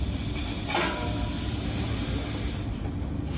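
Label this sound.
laser cutter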